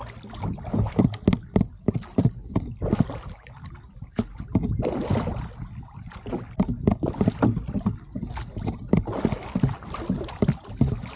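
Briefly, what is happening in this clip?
A small duck punt being rowed with a pair of wooden oars: repeated knocks of the oars working in their oarlocks and the splash of the blades with each stroke, over a steady low rumble.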